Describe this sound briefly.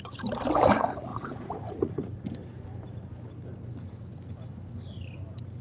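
Kayak on a lake: a few short bursts of water and handling noise against the hull.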